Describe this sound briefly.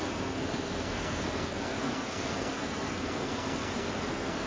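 Steady low ship engine hum under the rush of harbour water and wind noise on the microphone.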